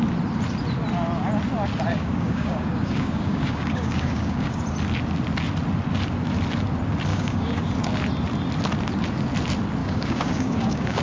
Part one of a soundwalk on July 18th, 2010 for World Listening Day in Greenlake Park in Seattle Washington.
WA, USA, 18 July 2010, 12:00